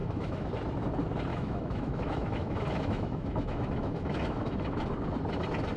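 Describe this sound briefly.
GCI wooden roller coaster train hauled up the chain lift hill: a steady mechanical rumble of the lift chain, with rapid clicking, typical of the anti-rollback dogs on the lift.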